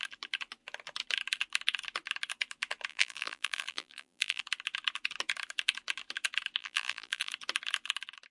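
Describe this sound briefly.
Fast, continuous typing on a mechanical keyboard with stock, factory-lubed Gateron Oil King linear switches, GMK Hennessey double-shot ABS keycaps, an FR4 plate and a Tofu60 aluminium case.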